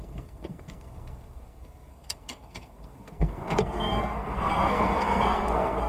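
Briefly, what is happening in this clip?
Road traffic passing a stationary car, heard from inside the cabin.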